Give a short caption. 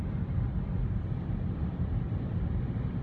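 Steady low road rumble inside a vehicle driving at highway speed, from tyres and engine, at an even level throughout.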